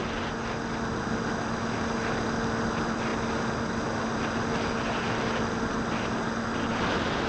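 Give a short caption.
Onboard sound of a Bixler 2 foam RC plane in flight: a steady rush of air over the airframe with the even hum of its pusher propeller, driven by a Turnigy D2826-10 1400kv brushless motor turning an 8x5 prop.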